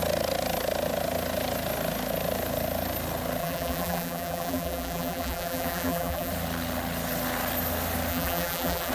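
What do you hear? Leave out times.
Light turbine helicopter running on the ground with its main rotor turning.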